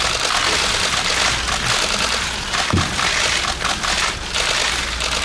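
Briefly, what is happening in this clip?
Many press photographers' camera shutters clicking in dense, overlapping bursts, with a noisy hall behind them.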